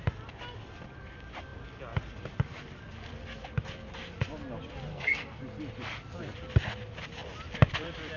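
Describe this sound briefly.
A futnet ball being kicked and bouncing on a clay court during a rally: a series of sharp thuds at irregular intervals, about a dozen.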